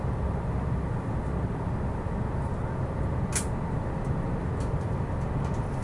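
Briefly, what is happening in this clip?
E259-series Narita Express electric train running at speed, heard from inside the passenger cabin.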